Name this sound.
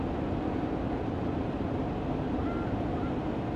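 goose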